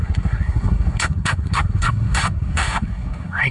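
Motorcycle engine idling with a steady low rumble. From about half a second in, a quick series of about six short, sharp, chirping calls comes over it, followed by a couple of rising whistle-like calls near the end.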